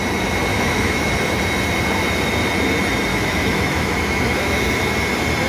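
Steady rushing of a large industrial floor fan, with a thin, high, steady tone running through it.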